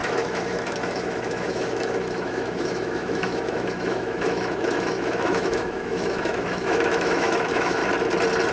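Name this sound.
drill press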